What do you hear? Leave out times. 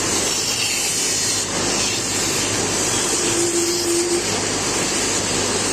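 Wood lathe running with a steady low motor hum while a hand chisel cuts the spinning wood spindle, a continuous scraping noise of the cut.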